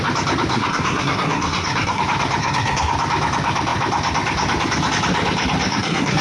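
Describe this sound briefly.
AMEC ZS-1125 single-cylinder diesel engine of a corn sheller running steadily with a fast, even beat.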